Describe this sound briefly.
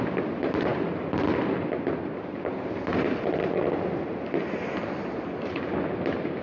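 Many fireworks and firecrackers going off at once in the distance: a dense, unbroken string of bangs and pops over a steady din of blasts.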